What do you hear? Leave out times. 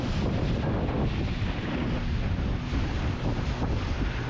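Jet ski running under way, its engine a steady low drone beneath loud wind buffeting the microphone and rushing water.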